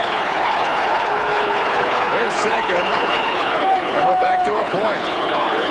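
Large stadium crowd of Australian rules football fans cheering and shouting over a goal just kicked, many voices at once with some whistling.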